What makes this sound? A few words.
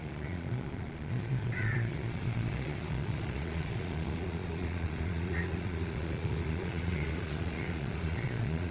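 bird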